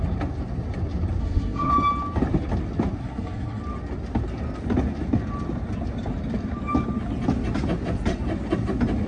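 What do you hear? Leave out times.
Two narrow-gauge steam locomotives, the green 'Alpha' leading, double-heading a train of wooden coaches past, growing louder as they near. Wheels and couplings make dense clicks and clanks.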